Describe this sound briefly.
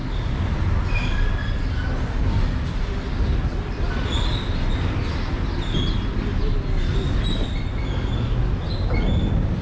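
Outdoor street ambience on a walk: a steady low rumble throughout.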